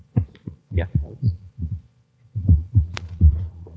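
A series of soft, low thumps, with one sharp click about three seconds in.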